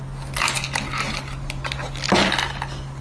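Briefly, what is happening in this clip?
A cat pawing at and tipping over a small cardboard box on a wooden surface: a few scattered knocks and rustles.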